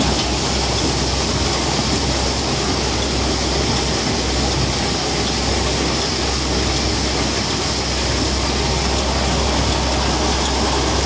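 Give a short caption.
Dry bean harvester running steadily as its spring-tine pickup sweeps through dried bean plants: an even, unbroken rushing noise with a low hum beneath.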